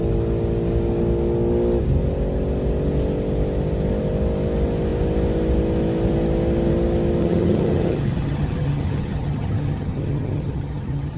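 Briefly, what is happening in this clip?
BMW M3 Competition's twin-turbo straight-six running hard on track.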